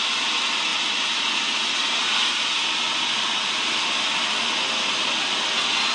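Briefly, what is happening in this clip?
Large sawmill band saw running steadily while a cempaka log, a soft wood, is fed through it: a continuous, fairly high-pitched rushing whine of the blade cutting.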